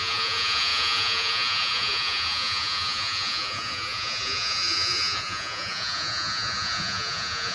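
Compressed air hissing steadily as it flows through a plastic sampling tube into an air-testing instrument. A faint steady tone is also heard near the start and again near the end.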